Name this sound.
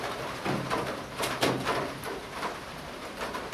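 bird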